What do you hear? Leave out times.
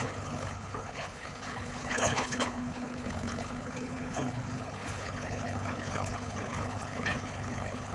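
Komatsu PC78UU mini excavator's diesel engine running steadily.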